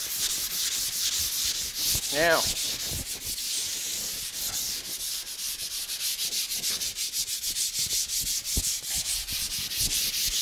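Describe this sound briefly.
Hand sanding guide-coated primer on a car's fender with 220-grit paper.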